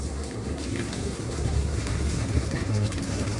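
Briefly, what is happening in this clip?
Water pouring steadily from a plastic watering can through its rose onto the potting soil of a potted plant.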